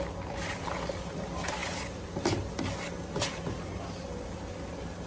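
Shredded cabbage tipped and brushed out of a plastic colander onto noodles in a pan: soft rustling with a few light knocks, the strongest about two and a half and three and a half seconds in, over a steady low hum.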